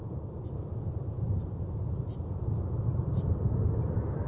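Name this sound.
jet airliner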